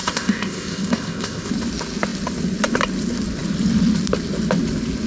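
Chopped onions frying in olive oil in a camp pot, a steady sizzle with scattered crackles and pops, stirred with a wooden spatula.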